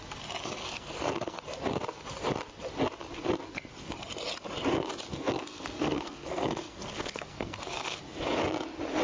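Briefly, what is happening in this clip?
Close-miked crunching and crackling of fine white freezer-frost ice being chewed, with a metal spoon scraping and scooping through the ice in a plastic tub. The crunching is dense and unbroken.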